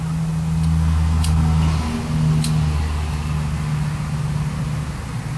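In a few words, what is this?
breathing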